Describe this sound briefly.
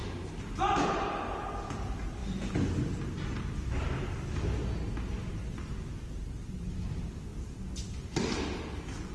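Tennis rally in a reverberant indoor hall.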